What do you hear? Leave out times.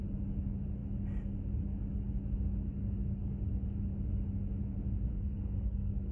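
Container ship under way: a steady low rumble of the ship's machinery, with a constant low hum over it.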